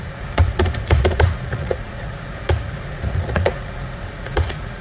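Typing on a computer keyboard: separate keystroke clicks and taps at an uneven pace, about nine in five seconds.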